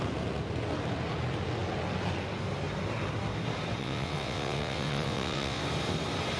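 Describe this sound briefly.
F-16 fighter's jet engine whining steadily at taxi power, several high tones held level.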